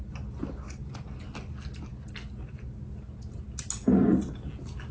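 Close-up mouth sounds of a person eating: soft wet smacks and chewing clicks. There is one loud thump about four seconds in.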